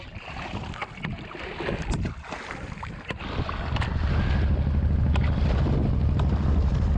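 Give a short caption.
Shallow water sloshing and splashing as someone wades through it with a net pole.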